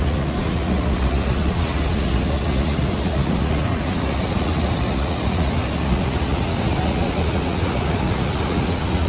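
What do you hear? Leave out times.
Water pouring in a curtain off the edge of a road bridge and splashing into the water below: a steady, unbroken rushing noise.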